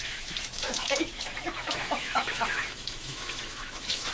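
Water running from a tap and splashing, with a few short squeaky, pitched sounds about a second to two and a half seconds in.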